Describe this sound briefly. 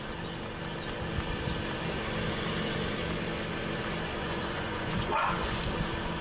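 Steady low hum of a Toyota SUV's engine running at idle.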